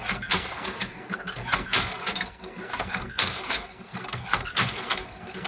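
Prototype hand-cranked cherry pitter in motion: its drum turning and the row of pitting pins working, giving a run of irregular clacks and knocks over a steady mechanical rumble.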